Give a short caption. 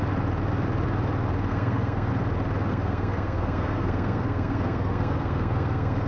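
Miniature Class 91 replica locomotive running with a steady low drone.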